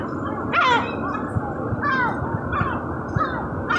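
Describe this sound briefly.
Gulls calling repeatedly, short cries that fall in pitch.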